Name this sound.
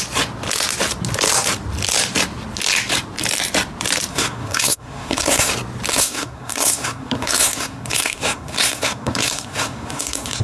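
slime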